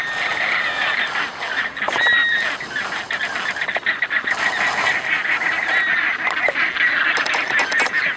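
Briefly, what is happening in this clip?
A flock of flamingos honking continuously, many calls overlapping into a steady chatter.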